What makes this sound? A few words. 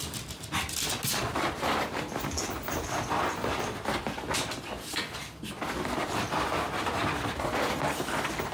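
cat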